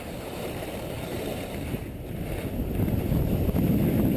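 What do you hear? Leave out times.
Wind buffeting the microphone of a skier's action camera during a fast downhill run, mixed with the rush of skis on packed snow.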